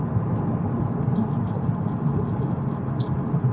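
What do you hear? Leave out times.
Steady low rumble of a moving vehicle, engine and road noise, with a few faint brief ticks.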